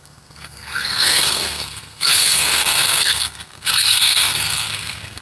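WLtoys 10428-A RC monster truck driving in three short bursts of throttle: the electric motor and geared drivetrain whine up and down as the tires scrabble over loose gravel on asphalt.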